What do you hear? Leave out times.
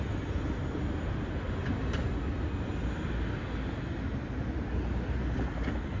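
Cessna Citation Latitude business jet taxiing.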